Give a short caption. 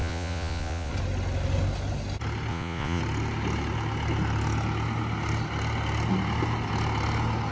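Mahindra 575 DI tractor's four-cylinder diesel engine running steadily under load as it pulls a trailer heaped with soil.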